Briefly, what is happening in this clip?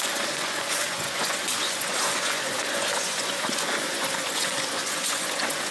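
Rain falling on a waterlogged lawn.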